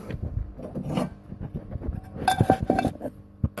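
A scattering of light knocks and clinks from objects being handled, with a brief quieter stretch shortly before the end.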